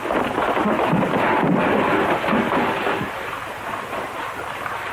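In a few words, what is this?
rain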